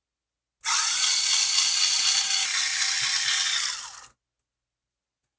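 Electric screwdriver running for about three and a half seconds, backing out a screw that holds a TV's button board. It spins up at the start and trails off near the end.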